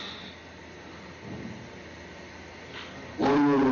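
A pause in a man's preaching filled with steady background noise, with no voice in it; his voice comes back loudly about three and a half seconds in.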